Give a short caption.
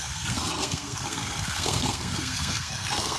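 Shallow water sloshing and splashing over an uneven low rumble.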